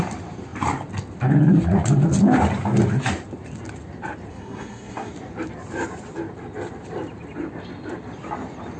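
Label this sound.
dog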